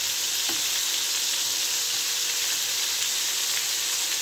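Marinated chicken pieces sizzling steadily in a little hot oil in a frying pan as they brown to golden.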